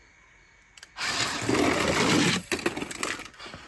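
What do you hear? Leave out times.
Die-cast toy cars tumbling down a plastic slide into a pit of plastic balls.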